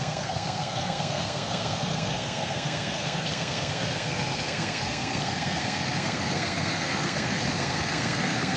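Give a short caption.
Steady rushing outdoor background noise with a low hum underneath, without distinct events.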